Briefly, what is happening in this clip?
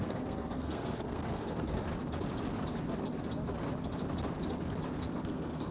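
Steady engine and road noise of a moving vehicle heard from on board, an even rushing sound with a constant low hum.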